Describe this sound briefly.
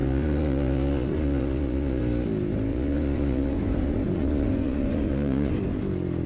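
Dirt bike engine running while being ridden, its pitch rising and falling again and again as the throttle opens and closes through the gears.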